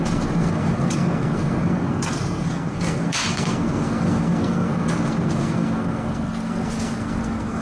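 Steady hum of kitchen equipment with scattered light clicks and knocks of a metal spoon against food containers as filling is scooped and spread, one sharper click about three seconds in.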